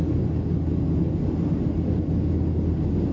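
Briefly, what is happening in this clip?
Steady low drone inside the cabin of a Boeing 737-800, from its CFM56-7B jet engines and the rush of air during the climb after take-off.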